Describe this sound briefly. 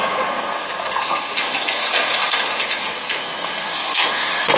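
Explosive demolition charges blowing up a brick factory chimney.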